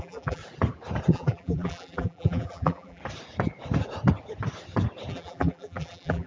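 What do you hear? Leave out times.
Footfalls of runners passing on the road.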